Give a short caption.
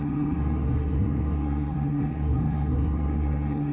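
Airbus A321-211's CFM56-5B turbofan engines at climb thrust, heard in the cabin over the wing: a steady buzzing drone of many fixed tones.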